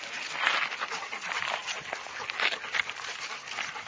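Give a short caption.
A pug and a shaggy black dog play-wrestling, panting, with irregular scuffling on gravelly dirt.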